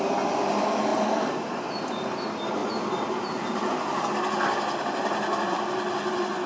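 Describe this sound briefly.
Berlin S-Bahn class 480 electric train running along the platform.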